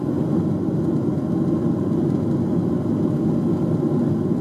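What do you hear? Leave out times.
Steady cabin noise of a Boeing 737-800 in its initial climb after takeoff, heard from inside at a window seat: the CFM56-7B turbofans at climb power and the rush of air past the fuselage, a deep, even drone.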